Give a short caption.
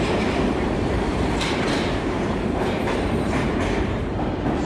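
Kawasaki R62 subway train pulling out of an underground station, its cars running past close by with a steady loud rumble of wheels on rail.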